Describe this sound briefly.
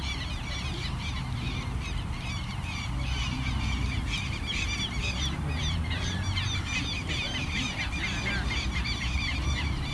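A dense chorus of many birds calling at once, short overlapping calls that never stop, over a low rumble.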